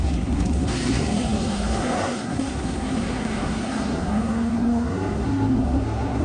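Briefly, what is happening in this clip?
Drag cars' engines running loud with a rough, lumpy rumble.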